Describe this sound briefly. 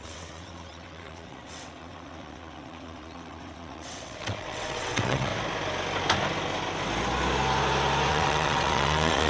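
Side-loading garbage truck's diesel engine idling.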